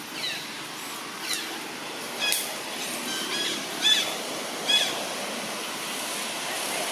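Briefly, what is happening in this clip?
A series of short, high-pitched squeaky animal calls, some sliding down in pitch.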